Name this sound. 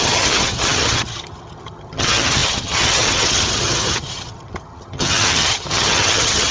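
leaves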